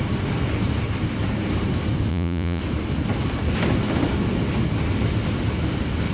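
Steady low rumble of a river cruise ship's engines, heard from inside the passenger cabin while the ship moves slowly away from the pier.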